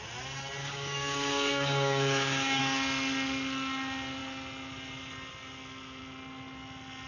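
Electric motor and propeller of a foam RC airliner model (2212 1400kv brushless motor, 8x6 prop) running at flying power: a steady pitched whine that starts suddenly, grows louder over the first two seconds, then slowly fades as the plane flies away.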